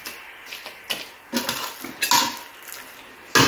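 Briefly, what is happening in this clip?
Wooden spoon knocking and scraping against a stainless steel pot and a china plate while polenta and meat are spooned onto the plate: irregular short clatters and knocks with brief pauses between.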